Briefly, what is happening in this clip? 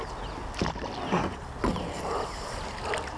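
Water lapping and swishing against a plastic kayak hull as the kayak is pulled along by a hooked fish, with a steady low wind rumble on the microphone.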